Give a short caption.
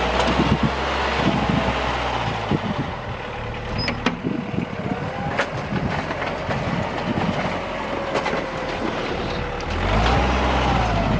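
Compact loader tractor's engine running under load while it pushes snow with a front-mounted Myers truck plow, with a whine that rises and falls as the engine speed changes.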